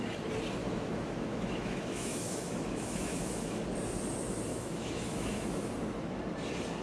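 Hankyu 8000 series electric train rolling slowly over curved track and points, with a steady rumble. Its steel wheels squeal in short high bursts several times on the curve.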